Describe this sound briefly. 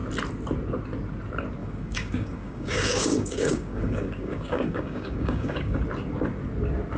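Close-up eating sounds of instant ramen noodles.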